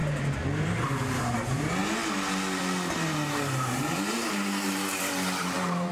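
Car doing a burnout: the engine is held at high revs, its pitch swelling up and back down twice, about one and a half and three and a half seconds in, over the rush of the rear tyres spinning against the road.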